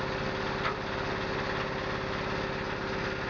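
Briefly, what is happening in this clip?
Small engine running steadily at a constant speed, the power unit driving a hydraulic seaweed baling press.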